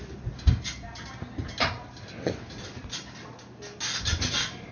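Handling noise from a phone camera: scattered rustles and light taps at irregular times, busiest around four seconds in, over a faint steady hum.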